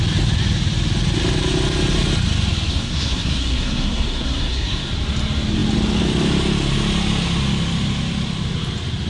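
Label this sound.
motorcycle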